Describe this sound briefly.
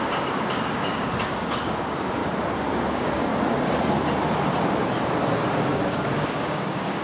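Steady city road traffic noise from cars and buses passing on a busy avenue.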